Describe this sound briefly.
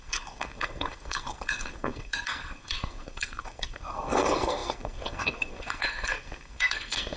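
Close-up eating sounds: chewing and crunching of soft-cooked cucumber and pork.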